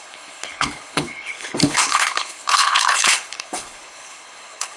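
Full-metal Makarov Ultra BB pistol being handled and turned over: a run of sharp metal clicks and short scrapes, busiest in the middle.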